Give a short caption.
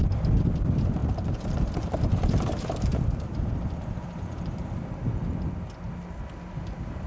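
Golf cart driving along a paved cart path, heard from on board: a low rumble with wind buffeting the microphone.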